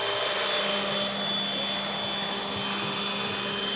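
Electric radio-controlled scale Sikorsky H-5 helicopter on Align T-Rex 500ESP mechanics, with a Scorpion brushless motor and a three-blade rotor head, hovering. Its motor and gears give a steady whine over the rotor noise.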